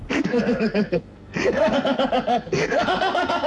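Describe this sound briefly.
Loud human laughter.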